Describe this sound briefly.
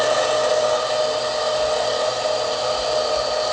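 Horizontal metal-cutting bandsaw running and cutting through an 8 mm motor shaft.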